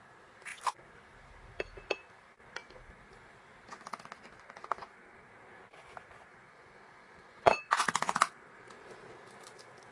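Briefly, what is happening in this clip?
Kitchen utensils clinking against a bowl.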